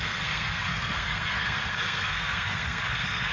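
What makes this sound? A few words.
combine harvester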